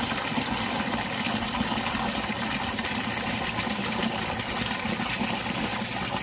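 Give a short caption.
Dirty extraction water from a carpet-cleaning van's full waste tank gushing steadily out as the tank is drained, with a faint steady hum underneath.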